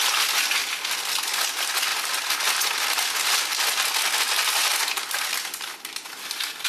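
Flamin Hot Doritos tortilla chips poured out of a crinkling snack bag onto a plate: a dense crackle of the bag and chips tumbling and clattering, easing off near the end.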